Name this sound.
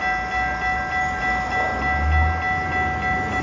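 crossing bell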